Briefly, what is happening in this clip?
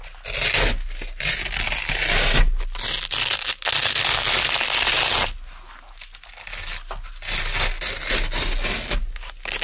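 Hook-and-loop (Velcro) circle patches being peeled off a hook-and-loop board one after another.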